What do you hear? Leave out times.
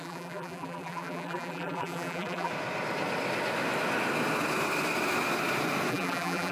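East Midlands Trains Class 43 HST running into the station.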